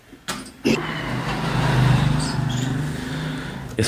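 A knock just under a second in, then a motor vehicle's engine going by: a steady low engine sound that swells to its loudest about halfway through and fades away.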